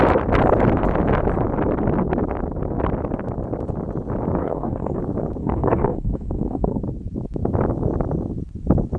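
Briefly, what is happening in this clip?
Wind buffeting the microphone.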